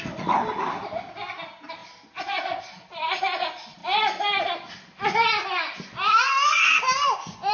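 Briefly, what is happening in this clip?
People laughing hard, with bursts of voices.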